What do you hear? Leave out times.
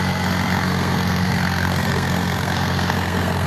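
Indo Farm tractor's diesel engine running steadily while pulling a disc harrow through the soil.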